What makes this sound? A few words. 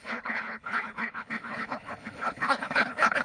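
duck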